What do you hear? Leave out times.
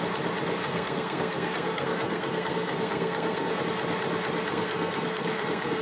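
Metal lathe running steadily while machining a BMW motorcycle connecting rod held in the chuck: a constant, even hum with one strong mid-pitched tone over a fine, fast mechanical rattle.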